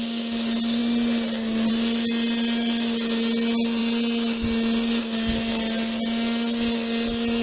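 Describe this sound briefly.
Flymo Mini Trim corded electric grass trimmer running at a steady pitched whine, its spinning plastic cutter trimming grass along the base of a fence.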